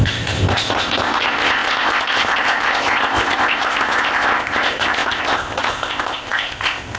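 Audience applauding: the clapping starts about half a second in and dies away near the end.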